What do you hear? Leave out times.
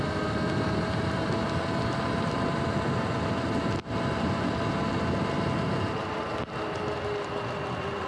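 Sur-Ron Light Bee electric dirt bike's motor and drive whining, its pitch slowly rising and falling with speed, over the hiss of tyres on wet pavement and wind.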